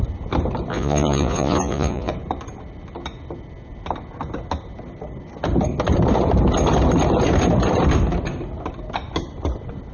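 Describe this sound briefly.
Hand ratchet wrench clicking in three runs of rapid ticks, with scattered metal clinks between them, as bolts are worked loose on a 283 small-block Chevy engine.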